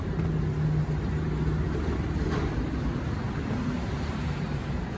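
Road traffic: a motor vehicle's engine running close by, a steady low hum.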